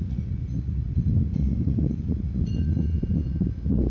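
Wind buffeting the microphone outdoors: a loud, uneven low rumble, with a few faint high tones in the background.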